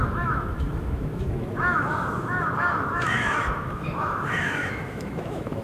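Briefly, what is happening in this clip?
A crow cawing in quick runs of short calls, several in a row.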